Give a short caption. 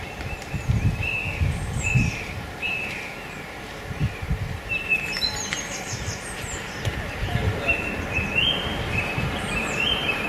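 Several songbirds singing and chirping in short, varied phrases.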